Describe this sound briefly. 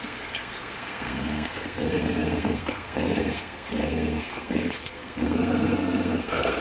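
Dog growling in four long, low grumbles with short pauses between, the last the longest, aimed at a person it dislikes.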